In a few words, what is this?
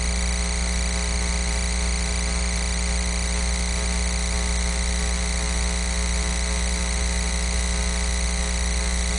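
mains hum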